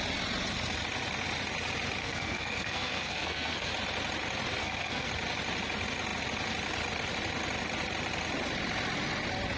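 Large sawbench circular saw blade ripping a dry jackfruit-wood plank lengthwise, a continuous steady cutting noise under load with no pauses.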